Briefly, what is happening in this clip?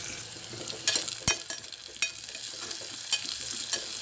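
Chopped onion, capsicum and other vegetables sizzle in hot oil in an aluminium pot while a spoon stirs them, knocking and scraping against the pot.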